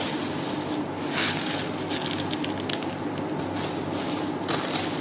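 Soft, scattered crinkling of plastic instant-noodle wrappers being handled, over a steady background hiss.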